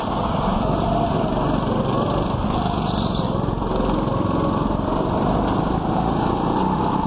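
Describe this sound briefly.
Indoor rental go-kart engines running hard at racing pace, heard from the driver's seat: the engine note rises and falls again and again in slow sweeps with the throttle.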